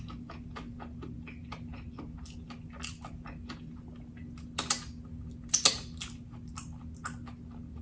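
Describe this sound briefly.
Close-miked chewing of sushi, with many small wet mouth clicks and smacks over a faint steady low hum.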